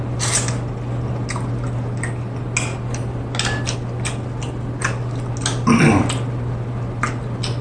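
Close-miked eating of a seafood boil: wet mouth clicks, lip smacks and chewing, with fingers sucked clean of sauce, and a louder smack about five and a half seconds in. A steady low hum lies underneath.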